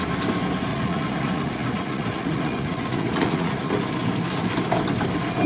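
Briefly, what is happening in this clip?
Steady engine and running noise heard from inside the cab of a Volkswagen Transporter T3 van rolling slowly along a rough dirt track, with a few small knocks and rattles.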